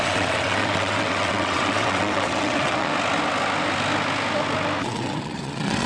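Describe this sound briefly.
Tractors and off-road cars driving past in a parade.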